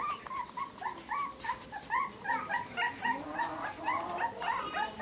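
Newborn puppy whimpering: a rapid string of short, rising squeaks, about three or four a second.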